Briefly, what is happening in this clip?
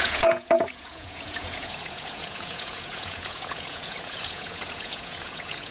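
Shishi-odoshi bamboo deer-scarer over a steady trickle of water.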